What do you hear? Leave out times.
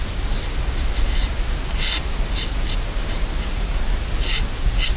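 Gloved fingers scratching and rubbing caked soil off the surface of a dug-up, rusted metal object, in short irregular scrapes.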